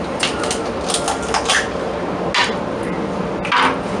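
Snow crab leg shells being cracked and snapped open by hand: a run of small crackles, then two loud sharp cracks about a second apart.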